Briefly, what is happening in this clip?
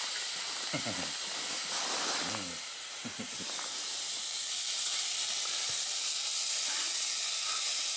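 Green beans sizzling as they fry in a small pan on a portable camping stove, stirred with a spoon.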